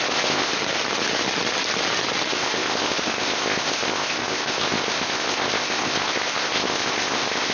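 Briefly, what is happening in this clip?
Monsoon rain falling on garden foliage.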